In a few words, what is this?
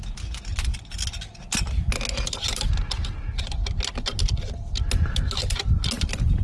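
carabiner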